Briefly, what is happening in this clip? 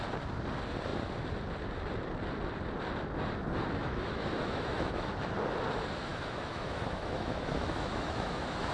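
Wind rushing over the onboard camera's microphone on a 4.5 m Valenta Salto H101 model glider in flight. A loud, steady rushing noise that swells and eases a few times.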